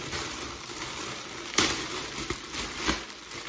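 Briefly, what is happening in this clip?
Clear plastic bag crinkling and rustling as it is handled and pulled off a new handbag.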